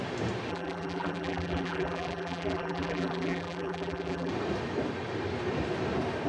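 A passenger train moving out of a station, heard from aboard: the steady rumble of the coaches running on the track.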